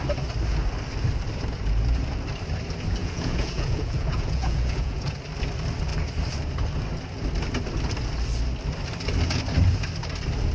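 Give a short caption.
Cabin sound of a Jeep crawling over a muddy, rutted field in the rain: a low, uneven engine and drivetrain rumble with rain hissing on the body and windshield.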